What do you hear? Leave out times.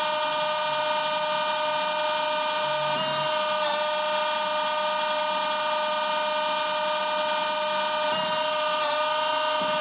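CNC lathe running: a steady machine whine from the spindle while a tool faces and turns a rusty steel bar.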